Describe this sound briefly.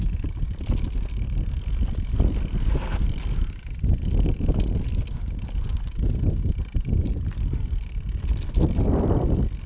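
Mountain bike riding over a rocky trail: tyres rolling over stones, with a steady low rumble and frequent knocks and rattles from the bike.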